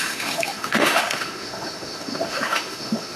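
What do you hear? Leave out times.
Shallow river water sloshing and splashing as hands grope along the bottom, in irregular bursts.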